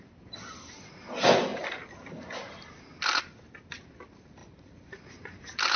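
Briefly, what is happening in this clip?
Karate kata: a karate gi snapping sharply with fast strikes and a kick, along with thuds of bare feet on the mat. There are about five of these sharp sounds.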